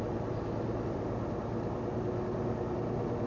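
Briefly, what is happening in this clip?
Steady low rumble of a stopped intercity bus's engine idling, heard from inside the cabin.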